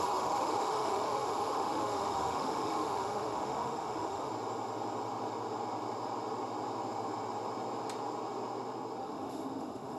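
Gas torch flame running steadily into a two-brick forge, a steady hiss that gradually gets quieter as the torch is turned down on its fine adjustment valve.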